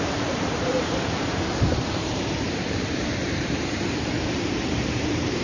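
Steady rush of a waterfall and the stream's rocky cascades, a continuous even roar of falling water.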